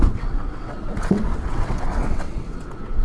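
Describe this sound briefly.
Cardboard hobby box of trading card packs being opened by hand and its stack of wrapped packs lifted out and handled: rustling of cardboard and pack wrappers, with several soft knocks.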